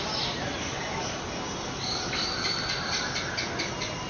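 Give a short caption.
Birds chirping and calling in several short bouts over a steady high insect drone, like crickets.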